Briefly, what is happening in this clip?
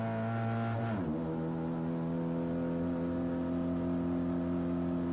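Fiat 126p hillclimb race car's engine running hard at high revs, heard inside the cabin. The note holds high and climbs slowly.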